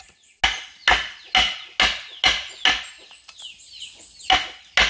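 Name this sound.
machete chopping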